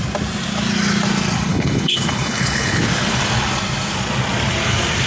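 Car engine and road noise heard from inside the cabin: a steady low drone with a few light knocks, and a brief high-pitched sound about two seconds in.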